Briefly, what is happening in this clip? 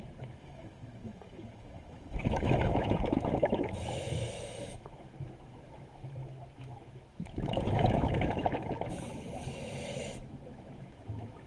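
A scuba diver breathing through a regulator underwater.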